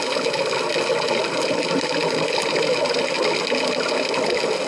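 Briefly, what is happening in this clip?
Underwater sound through a diving camera's housing.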